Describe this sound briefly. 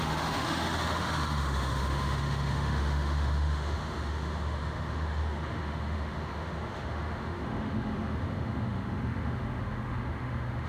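A diesel transit bus drives past and pulls away.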